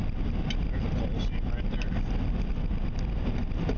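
Steady low rumble of a vehicle in motion, with a handful of short sharp knocks or rattles scattered through it.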